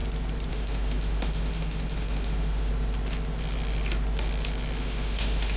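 A rapid run of about a dozen light clicks at a computer, some five a second, then a few scattered clicks, over a steady low hum.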